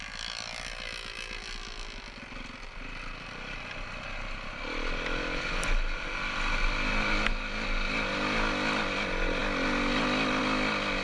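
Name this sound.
motorcycle engine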